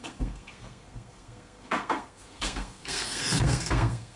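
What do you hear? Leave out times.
Scattered knocks and clatters of a kitchen cupboard being opened and shut and a mug being taken out.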